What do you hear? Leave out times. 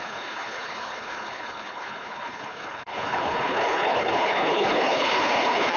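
Steady road-traffic noise beneath an elevated road.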